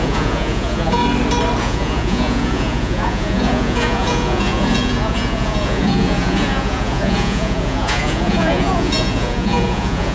Tehran Province, Tehran, مسیر راهپیمایی درکه - پلنگ چال، Iran - Breakfast